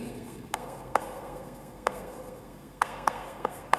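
Chalk writing on a chalkboard: a faint scraping broken by about seven sharp chalk taps, spread unevenly, as words are written out.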